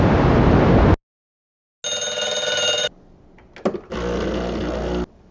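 A rising whoosh that cuts off about half a second in, then a ringing tone about a second long. Next comes a click as the button of a Breville espresso machine is pressed, then about a second of the machine's steady hum, which stops abruptly.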